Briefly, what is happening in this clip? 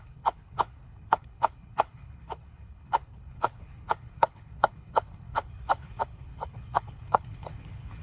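Repeated sharp chopping strikes.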